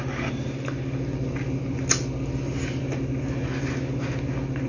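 A steady low electrical hum fills the room, with faint handling noises as chicken is picked out of a foam takeout container and one sharp click about two seconds in.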